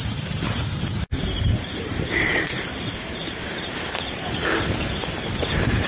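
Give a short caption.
Insects trilling in the hillside vegetation: a steady, high-pitched trill with a fast pulse.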